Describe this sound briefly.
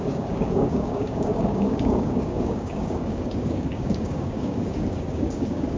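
Heavy rain falling steadily, with thunder rumbling underneath.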